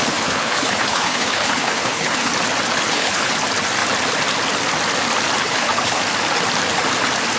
Walking Holme small ravine
a hidden steep sided ravine